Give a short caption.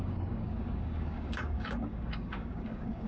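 Compressed air hissing in two bursts as a sewer-liner inversion drum is pressurized to blow an epoxy-saturated liner into the old pipe.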